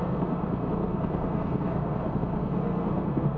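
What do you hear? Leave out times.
Cessna Corvalis 400's engine and propeller running steadily at taxi power, heard from inside the cabin.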